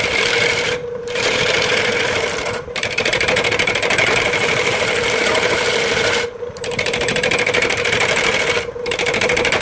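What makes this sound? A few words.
wood lathe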